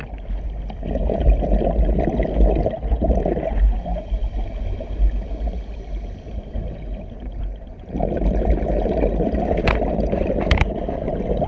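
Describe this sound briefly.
Scuba diver breathing through a regulator underwater.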